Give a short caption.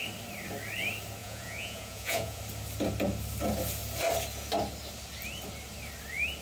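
Scattered clicks, knocks and scrapes of long white rods being slid through drilled holes in a wooden beam. The sound is faint throughout.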